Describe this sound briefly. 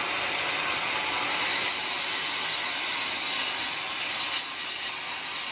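Homemade band sawmill cutting lengthwise through an old coconut-palm log: a steady hiss of the blade in the wood over the machine's running, brightening at times.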